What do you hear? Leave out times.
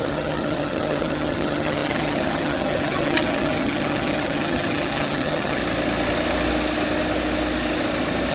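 JCB 3DX backhoe loader's diesel engine running steadily while the backhoe arm digs and swings soil, with a few faint clicks.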